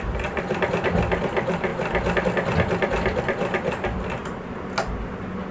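Domestic sewing machine stitching a seam in fast, even ticks of the needle. It starts about half a second in and stops about a second before the end, followed by one sharp click.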